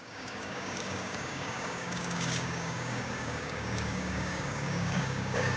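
LG refrigerator's inverter compressor running with a low steady hum, building up just after the start, as the new fridge is switched on to test whether it cools.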